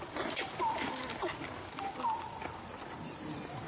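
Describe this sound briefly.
Dry leaves rustling and crackling as macaques move over leaf litter.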